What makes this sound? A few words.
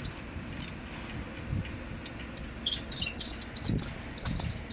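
bird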